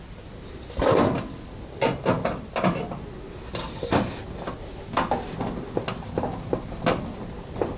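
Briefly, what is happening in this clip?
A screwdriver driving screws into a sheet-metal access cover on the back of a cooker, with the panel handled against the cooker's metal frame: scattered metallic clicks, scrapes and knocks.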